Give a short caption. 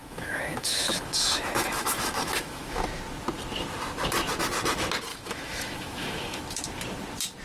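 Knife blade cutting open a cardboard box: irregular scraping and rasping as the blade works through the seal, mixed with clicks and taps of the cardboard being handled.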